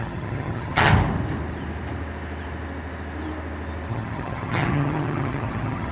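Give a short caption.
Two dump trucks tipping their raised loads of earth, engines running steadily.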